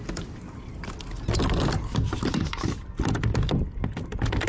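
A freshly landed spotted seatrout flopping in a kayak: a quick, irregular run of knocks and thumps that starts about one and a half seconds in.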